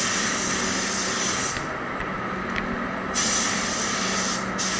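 Compressed-air gravity-feed spray gun hissing as it sprays primer, in passes, with the trigger let off twice for a moment.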